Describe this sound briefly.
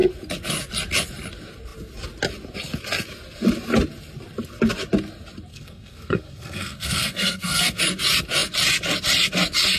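Farrier's rasp filing a horse's hoof.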